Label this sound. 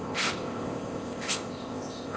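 bench scraper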